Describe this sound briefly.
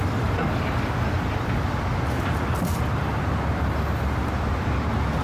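Cummins ISM diesel engine of an International 8600 truck idling with a steady low rumble.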